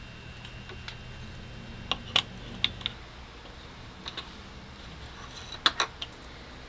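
Small metal and plastic turntable parts clicking and tapping together and on the workbench as they are handled and fitted: a scattering of light, sharp clicks, with two close together about six seconds in, over a steady low hum.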